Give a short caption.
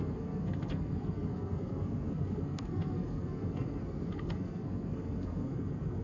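Steady low road and engine noise of a moving car, heard from inside the cabin, with a few faint ticks.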